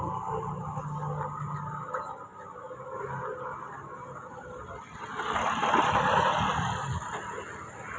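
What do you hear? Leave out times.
A road vehicle passing by.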